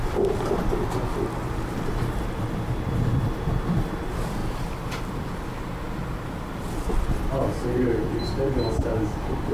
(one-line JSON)
{"title": "University of Colorado Boulder, Regent Drive, Boulder, CO, USA - ARMR201", "date": "2013-02-04 17:20:00", "latitude": "40.01", "longitude": "-105.27", "altitude": "1642", "timezone": "America/Denver"}